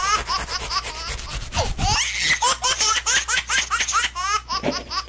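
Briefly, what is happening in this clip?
Small children laughing: a long run of quick, repeated giggles.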